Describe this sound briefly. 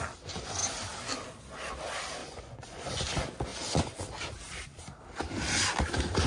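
Hands unpacking a toy playset from a cardboard box: cardboard scraping and sliding.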